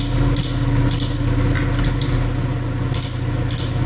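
Irregular clicks of a computer mouse and keyboard, about eight over four seconds, as the program is being worked, over a faint steady low hum.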